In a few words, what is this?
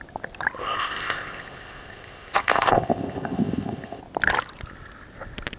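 water splash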